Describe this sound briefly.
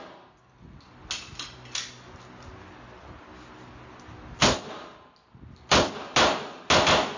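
Pistol shots fired in an indoor range, each sharp report ringing off the block walls.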